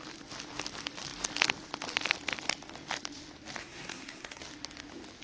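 Rustling and crinkling of a blanket being spread and smoothed out on a carpeted floor, with scattered light clicks and knocks, busiest in the first half.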